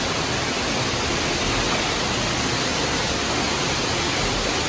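Steady, even rush of flowing water in a cave stream passage.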